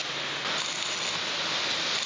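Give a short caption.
Steady loud hiss of an oxy-fuel gas torch working the steel plate of an excavator bucket, over workshop noise.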